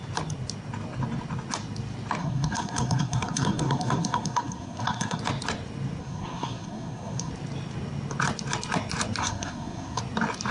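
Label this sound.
wire handling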